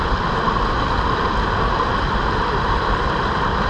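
River current rushing steadily over a shallow shoal right beside the kayak, a continuous even wash of moving water.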